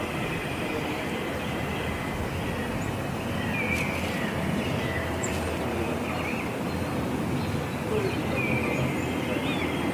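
Songbirds calling with short, high chirps and down-slurred notes over a steady low background rumble, the calls coming more often near the end. A single brief tap near the end.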